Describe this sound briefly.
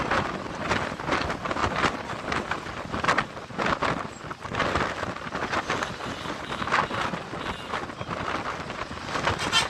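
Wind rushing past the open window of a moving bus and buffeting the phone's microphone, over the bus's road noise. The rush rises and falls in constant gusts.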